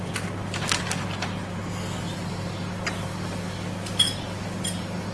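Light clicks and knocks of a photoelectric mark sensor being handled and fitted onto its metal bracket, the loudest about three and a half seconds in, over a steady low hum.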